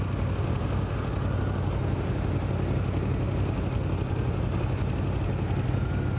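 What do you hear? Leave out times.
1978 Chevrolet Camaro engine idling steadily, heard up close over the open engine bay.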